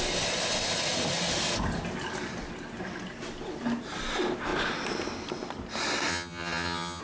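Kitchen sink faucet running in a steady stream, shut off suddenly about one and a half seconds in. A few soft breathy puffs close to the microphone follow.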